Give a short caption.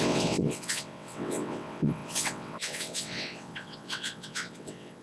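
Masking tape being handled and trimmed with a knife on a cast-iron vise body, with paper rustling and small clicks and knocks of the metal parts on a newspaper-covered bench.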